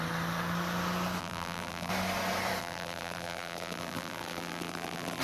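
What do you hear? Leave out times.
Stock semi truck's diesel engine at full throttle pulling a weight-transfer sled.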